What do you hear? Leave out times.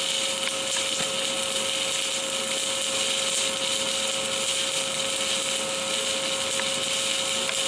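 Stick-welding arc burning on stainless steel during a vertical-uphill cover pass: a steady, unbroken hiss with a steady tone beneath it.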